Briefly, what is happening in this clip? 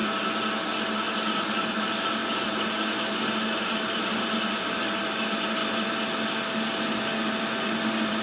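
Countertop blender running steadily on high while salt water is slowly added, emulsifying the oils into a creamy butter.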